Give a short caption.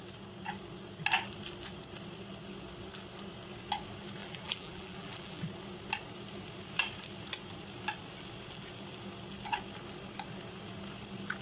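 Lumpia rolls sizzling in shallow oil in a non-stick frying pan, with scattered clicks of metal tongs against the pan as the rolls are turned.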